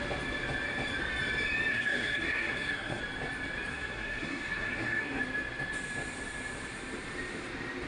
Chiayi Station, Taiwan - In the station platform
In the station platform
Chiayi City, Taiwan, 3 September 2014